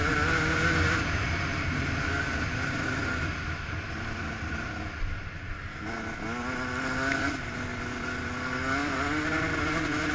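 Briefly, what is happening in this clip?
Yamaha YZ125 two-stroke single-cylinder engine under way, revs climbing and dropping again and again as the rider accelerates and shifts.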